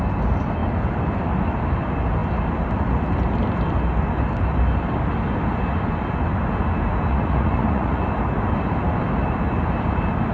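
Steady low rumble of distant city traffic, with a faint steady high tone above it.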